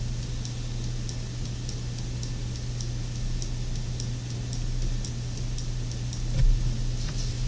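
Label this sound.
ticking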